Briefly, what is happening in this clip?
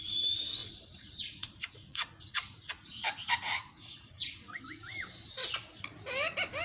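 Rose-ringed parakeet calling: loud shrill screeches and whistles that glide in pitch, among many sharp clicks and chirps.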